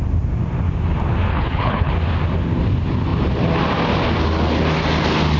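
EC-130H Compass Call's four Allison T56 turboprop engines at takeoff power as it lifts off and climbs past: a steady low propeller drone, with a rushing engine noise that swells louder from about a second in. The sound cuts off suddenly at the end.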